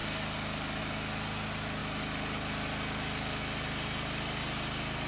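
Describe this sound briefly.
Woodland Mills HM126 portable bandsaw mill running under power: its small gas engine runs at a steady high speed while the band blade cuts lengthwise through a used utility pole.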